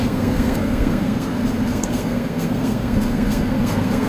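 Ballpoint pen writing on ruled notebook paper: faint, short scratching strokes of the pen tip.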